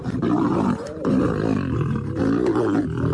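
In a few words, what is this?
lion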